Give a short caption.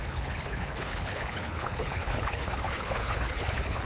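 Storm runoff flowing as a shallow stream over flooded ground: a steady rushing of water, with a steady low rumble underneath.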